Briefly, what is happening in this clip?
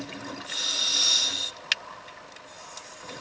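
Underwater sound of a scuba diver breathing through a regulator.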